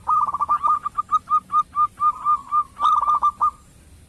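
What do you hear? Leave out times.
Zebra dove (perkutut) singing.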